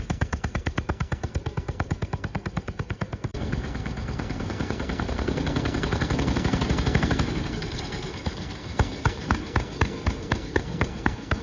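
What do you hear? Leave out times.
1926 Norton Big 4 motorcycle's single-cylinder side-valve engine running, a rapid even exhaust beat with each firing stroke distinct.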